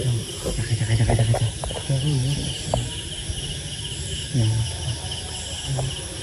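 Crickets chirping in steady, evenly pulsed trills, with quiet low voice sounds underneath.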